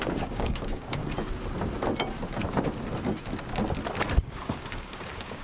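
Aluminum Lund boat and its trailer rattling and clattering while towed over a bumpy gravel road, with a low rumble of wind on the microphone. One sharp bang about four and a half seconds in, after which the rattling eases.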